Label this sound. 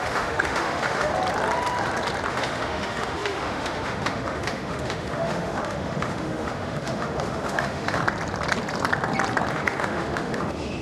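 crowd applause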